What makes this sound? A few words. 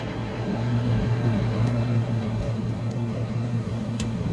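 machine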